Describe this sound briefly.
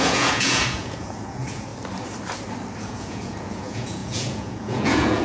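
Handling noise from a paper sketchbook: stiff pages rustling and the book knocking and bumping as it is turned and held up.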